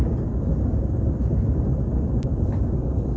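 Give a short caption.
A boat's engine running steadily, a low rumble.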